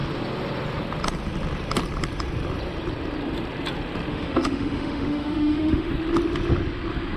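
Wind rushing over the microphone while riding along a road, with a motor vehicle's engine note coming in about four and a half seconds in and slowly rising in pitch.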